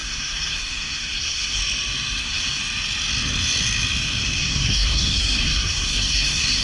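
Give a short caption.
Zip-line trolley pulleys running along the steel cable.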